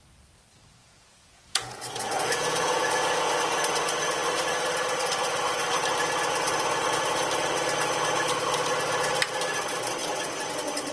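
Ryobi 9-inch benchtop bandsaw (BS904G) switched on for its first run: a click and the motor and blade come up to speed almost at once, then run steadily with no load. A sharp click about nine and a half seconds in, after which it runs a little quieter. The run sounds good, with nothing binding.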